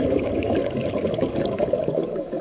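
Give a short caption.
Scuba diver breathing through a regulator underwater: a short, thin hiss on each inhale.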